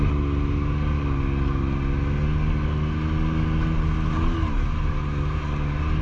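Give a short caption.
2016 Yamaha YXZ1000R's inline three-cylinder engine running as the side-by-side is driven, heard from inside the cab, its pitch rising and falling with the throttle.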